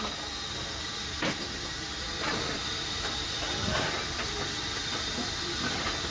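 Steady hiss of steam in a steam locomotive's cab, with a thin high tone running through it. Two light knocks, about one and a half and three and a half seconds in.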